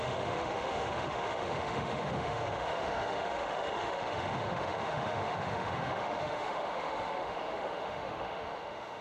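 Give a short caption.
Diesel multiple-unit passenger train running past while climbing the gradient, its engines working: a steady mechanical noise with a faint high whine.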